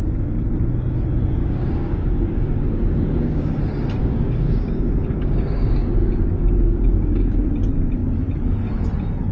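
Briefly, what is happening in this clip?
Steady low rumble of road and engine noise heard inside a moving car's cabin at expressway speed.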